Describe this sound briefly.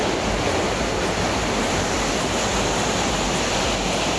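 Ghaghari waterfall: water falling from a great height into the gorge below, a loud, steady rushing noise.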